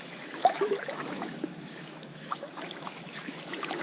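Shallow seawater lapping and sloshing around a wading angler's legs, with many small irregular splashes and one brief louder blip under a second in.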